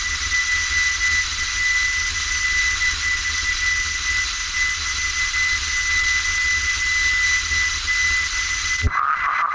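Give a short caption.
Cabin noise of a single-engine light aircraft in flight.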